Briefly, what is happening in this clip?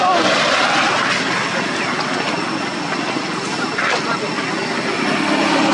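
Road traffic noise with voices mixed in.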